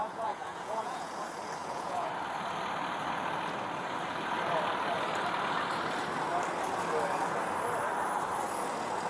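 Steady engine and traffic noise from idling fire trucks and road vehicles around the scene, with faint voices in the background.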